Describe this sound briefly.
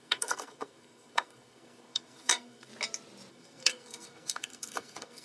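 Irregular metallic clinks and knocks of bolts and hand tools as a new aluminium control arm is fitted into a BMW E46's front suspension, with short quick clusters of clicks among single taps.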